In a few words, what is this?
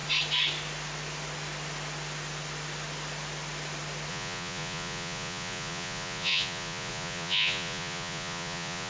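eagle-owl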